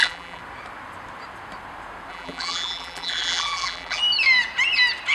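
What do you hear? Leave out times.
Eurasian magpie calling: a few single calls.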